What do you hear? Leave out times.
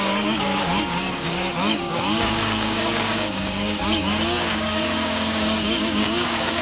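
45 cc two-stroke brush cutter engine running at high speed, its pitch dipping briefly and recovering several times as the spinning nylon line bites into thick grass.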